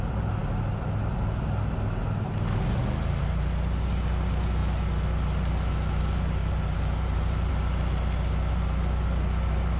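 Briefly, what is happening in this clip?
Engine-driven welder on a welding truck running steadily with an even low pulse.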